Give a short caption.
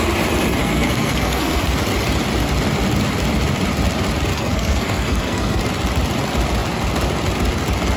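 N-scale model freight train running on its track loop.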